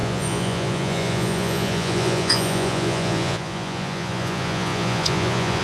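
A metal spoon clinking once against crockery about two and a half seconds in, a short bright ring over a steady low hum, with a fainter tick a few seconds later.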